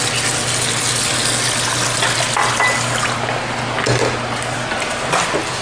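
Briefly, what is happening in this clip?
Kitchen work at a sink.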